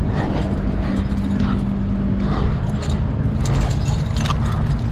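Wind rumbling on a helmet-mounted camera microphone over a steady low hum, with metal climbing gear (cams and carabiners) clinking and knocking against the rock as the climber moves up a crack, the clinks busiest a little before the end.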